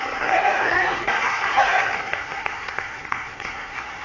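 An audience applauding, with separate hand claps standing out in the second half; a voice speaks over it for about the first two seconds.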